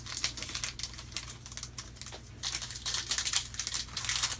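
Foil wrapper of a trading card pack crinkling and tearing as it is worked open by hand: a quick run of crackles, thickest over the last two seconds.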